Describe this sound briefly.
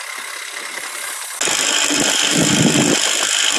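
An electric wood lathe running with a steady motor hum, with the hiss and scrape of a hand-held hollowing tool cutting inside the spinning wood and sandpaper rubbing the spinning stem. The sound shifts abruptly several times.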